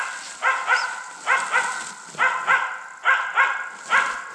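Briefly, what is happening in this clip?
Hunting dog barking at a capercaillie hen it holds treed.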